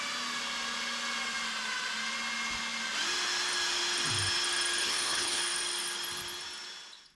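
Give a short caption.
Cordless drill drilling without hammer action in one long run.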